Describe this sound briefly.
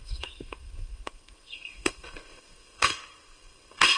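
Hatchet chopping wood on a stump chopping block, splitting kindling.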